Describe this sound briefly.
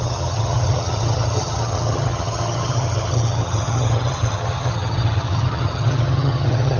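John Deere tractor's diesel engine running steadily under load as it pulls a Kuhn Cultimer cultivator.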